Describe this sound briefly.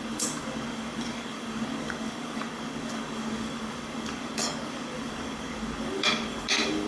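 Metal cutlery clinking against a plate while eating: four sharp clinks with a short ring.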